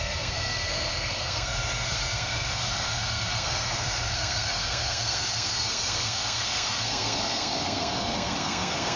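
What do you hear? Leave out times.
Boeing 757 jet engines running at taxi power as the airliner rolls past close by: a steady jet roar with a high turbine whine.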